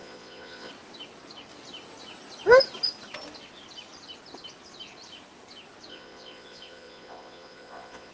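A newborn puppy gives one loud, rising-and-falling yelp about two and a half seconds in, with faint puppy squeaks around it. Small birds chirp steadily in the background.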